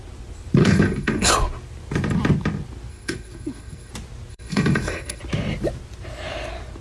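A cat batting and scuffling at a mirror propped on the floor: irregular knocks and thumps, the loudest about half a second in.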